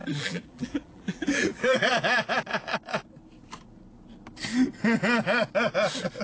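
Two men laughing hard in rapid bursts. The laughter dies down briefly about halfway through, then breaks out again.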